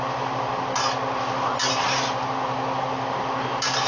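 Spaghetti being tossed with a utensil in a stainless steel skillet: short scraping swishes about one, two and four seconds in, over a steady low hum.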